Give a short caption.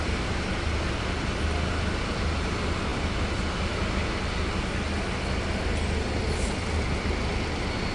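Bus engine running steadily under city traffic and road noise, heard from an open-top sightseeing bus.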